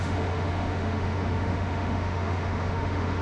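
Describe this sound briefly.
Steady low mechanical drone with a strong low hum, as of an engine or generator running.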